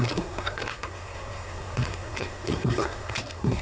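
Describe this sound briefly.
Tarot cards being handled and laid down on a table: an irregular string of sharp clicks and taps.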